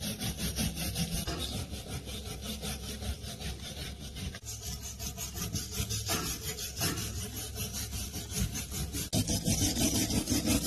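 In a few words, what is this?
wire brush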